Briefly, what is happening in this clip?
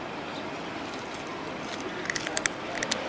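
A cat eating dry kibble from a metal bowl: scattered sharp crunches and clicks over a steady background hiss.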